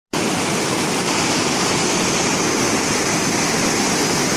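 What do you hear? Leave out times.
Mountain stream rushing over boulders, a steady loud rush of water.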